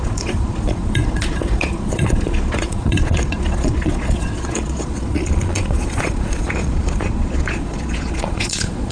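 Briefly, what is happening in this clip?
A person chewing soft macaroni with minced meat, with irregular small mouth clicks and a fork now and then clinking against the plate.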